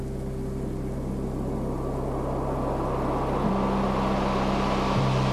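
A steady mechanical hum with hiss under it, growing louder and brighter over the last few seconds.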